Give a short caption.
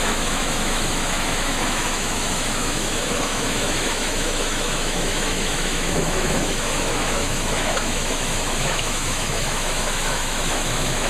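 Pressure washer jet spraying water over a car's engine bay: a steady hiss and spatter of water on the engine.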